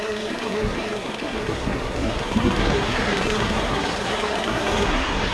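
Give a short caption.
Hyundai i30's 1.4-litre four-cylinder petrol engine idling steadily, heard close.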